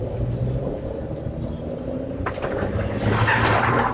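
Diesel engine of a Hymer ML-T motorhome running steadily under load as it climbs a very steep street, with a louder rushing swell about three seconds in that lasts around a second.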